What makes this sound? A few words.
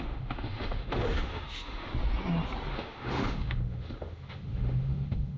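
handling noise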